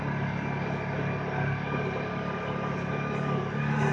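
Engine of a Kawasaki Teryx 800 side-by-side, a 783 cc V-twin, running at a steady speed.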